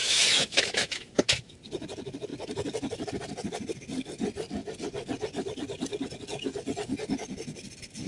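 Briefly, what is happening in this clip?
Steel kitchen knife blade being stroked back and forth across a Findking water whetstone, held at a fixed angle by a Hapstone T1 guide: a rapid run of rubbing scrapes of steel on stone.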